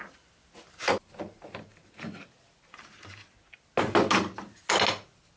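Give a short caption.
Makita cordless trim router running as it routes a dado across half-inch plywood, a steady whine that shifts in pitch as the bit cuts.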